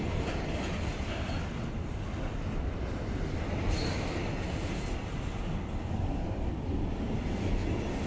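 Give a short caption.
Freight wagons of a long pulp train rolling past close by: a steady rumble and clatter of steel wheels on the rails, with a few sharp clicks.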